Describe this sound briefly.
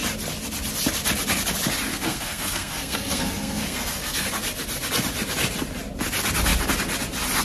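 A cotton cloth rubbing and wiping over the leather upper of a Dr. Martens boot as it is cleaned: continuous scratchy rubbing in many short strokes.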